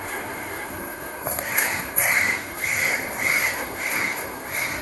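A crow cawing over and over, about two caws a second, starting nearly two seconds in.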